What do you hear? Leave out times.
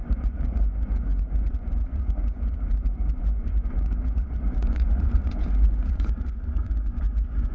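Steady wind rumble buffeting the microphone of a bike-mounted action camera, with bicycle tyres rolling and crunching over a gravel path.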